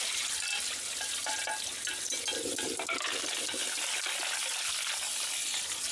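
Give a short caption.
Kitchen tap running into a saucepan of whelks in a stainless steel sink, the water splashing over the shells as they are rinsed, with occasional light clinks of shells and a wire strainer against the pan.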